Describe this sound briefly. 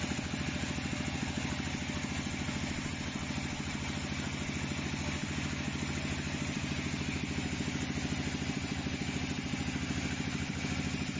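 Band sawmill running with its band blade cutting lengthwise through a dry teak log: a steady, loud machine hum with the hiss of the blade in the wood.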